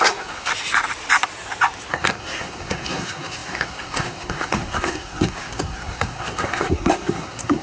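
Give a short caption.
Irregular handling noises: a dozen or so sharp knocks and clicks spread through.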